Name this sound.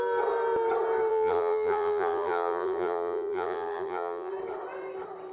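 dog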